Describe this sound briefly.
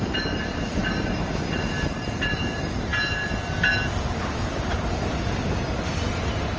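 Norfolk Southern double-stack intermodal freight train rolling past, a steady heavy rumble of wheels and cars.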